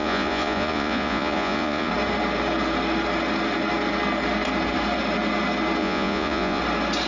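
Steady hiss and low hum of an old home-video recording, with a faint click about four and a half seconds in.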